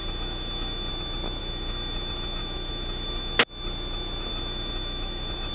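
Extra 300L's Lycoming six-cylinder engine and propeller droning steadily at climb power, heard from inside the cockpit, with a constant high thin whine over it. A brief sharp click a little over three seconds in.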